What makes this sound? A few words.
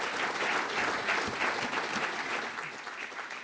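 applause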